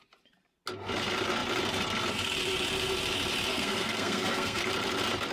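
Benchtop drill press (pillar drill) switching on about half a second in and running with a steady hum and whine as its wood bit bores a shallow hole in a clamped scrap board; it begins to wind down at the very end.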